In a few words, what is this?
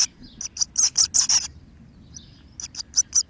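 blue tit chicks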